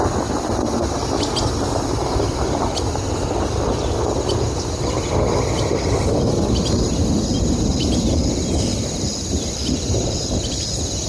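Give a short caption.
Outdoor nature ambience: short bird chirps over a low rumble.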